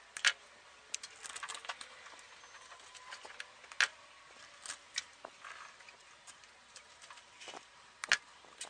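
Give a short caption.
Plastic glittered fern sprays rustling and crackling as they are handled and pushed into floral foam, in short scattered clicks.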